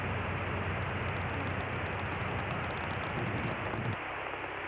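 Cessna 152 in the landing: steady rushing engine and airflow noise with a low hum from its four-cylinder Lycoming engine, heard through the cockpit intercom. The hum drops away abruptly about four seconds in.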